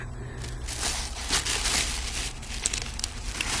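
A bag crinkling as records are handled and pulled out of it, a dense run of irregular crackles starting about half a second in.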